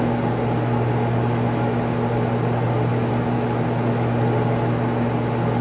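Steady machine hum with an even hiss, unchanging throughout, with no distinct sounds.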